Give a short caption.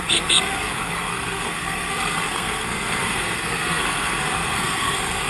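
TVS Apache RTR 180 single-cylinder motorcycle running steadily at road speed. Its horn is sounded in quick runs of short beeps.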